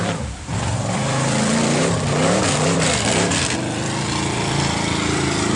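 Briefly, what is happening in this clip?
Ford Ranger-bodied mega mud truck's engine revving hard while the truck plows through a mud bog.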